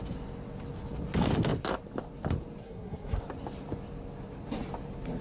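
Clicks and small knocks of crimped spade connectors being worked off the burnt power switch of a commercial deep fryer, with a quick cluster of sharp clicks about a second in and single clicks after, over a faint steady hum.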